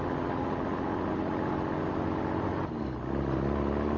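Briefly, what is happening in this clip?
Truck engine sound, accelerating.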